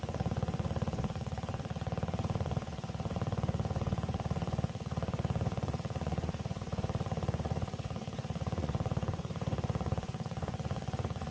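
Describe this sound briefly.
Tour boat's engine running steadily at an even pitch.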